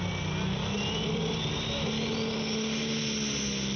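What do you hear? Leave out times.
Pro Stock pulling tractor's diesel engine running flat out through a pull.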